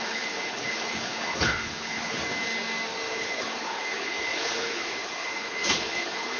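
Steady machine whirring with a constant high whine, and two dull knocks, about two seconds in and again near six seconds.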